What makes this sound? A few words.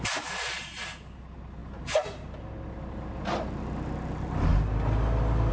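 dump truck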